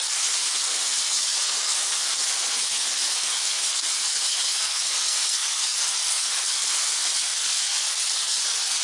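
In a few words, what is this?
rain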